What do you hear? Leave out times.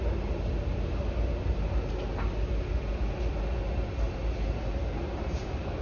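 Steady running noise of an MTR C-train metro car heard from inside the carriage: a deep, even rumble of wheels on rail.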